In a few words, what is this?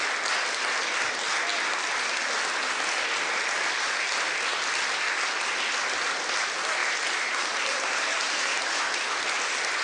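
applause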